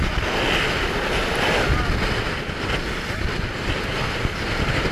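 Strong wind buffeting the microphone and water rushing and spraying along the hull as an inflatable boat runs fast through choppy sea; a dense, steady rushing with a heavy low rumble.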